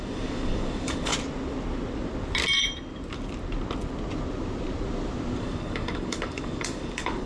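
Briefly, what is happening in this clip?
Small metal camping pots and a mug being handled on rock, with light clinks and taps.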